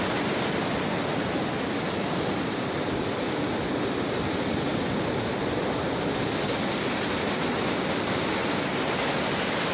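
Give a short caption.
Heavy storm surf: large waves breaking against a concrete pier in a continuous, steady rush of churning water.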